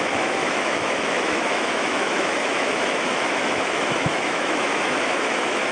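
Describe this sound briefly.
The Wildcat River in flood after heavy rain, its brown whitewater pouring over the Jackson Falls cascades in a steady, dense rush.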